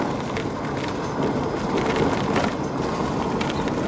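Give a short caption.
Car driving on an unpaved sandy gravel track, heard from inside the cabin: a steady rumble of tyres and suspension on the rough surface, with scattered small ticks of grit and stones.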